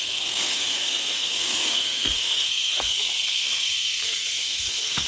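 Steady high-pitched drone of forest insects, with a few soft footfalls on the dirt trail.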